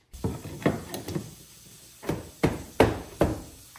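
A series of about eight sharp wooden knocks, unevenly spaced and loudest about three seconds in, as oak flooring boards are handled and fitted on the floor.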